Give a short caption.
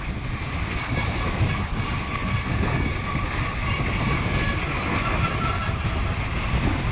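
Mountain bike descending fast on hard-packed snow: a steady rumbling rush of wind on the microphone and tyre noise, with the bike rattling.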